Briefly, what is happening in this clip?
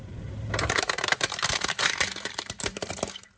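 Car tyre rolling slowly over plastic toys on concrete, cracking and snapping them, with bursts of sharp cracks over the low rumble of the tyre. The sound cuts off and restarts a couple of times as one crush follows another.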